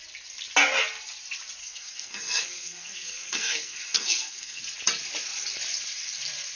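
Sliced vegetables frying in a kadhai with a steady sizzle, as a spatula stirs them, scraping and knocking against the pan about once a second; the loudest knock comes about half a second in.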